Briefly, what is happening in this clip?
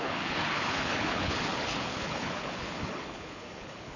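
Surf washing up the beach, a hiss of fizzing foam with crackles.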